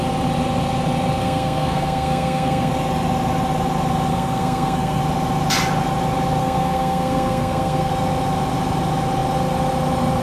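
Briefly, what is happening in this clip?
Terex truck-mounted crane's diesel engine idling steadily, with a steady whine over the hum.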